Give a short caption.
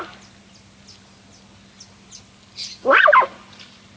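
Lion cubs mewing.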